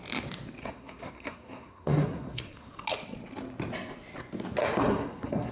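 Close-miked eating: crisp fried papad (papadum) crunching in bites and being chewed, a string of irregular sharp crunches with the loudest one about one and a half seconds in.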